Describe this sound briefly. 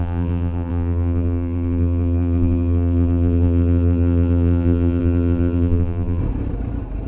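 Kawasaki Z900's inline-four engine running at low revs as the bike rolls slowly.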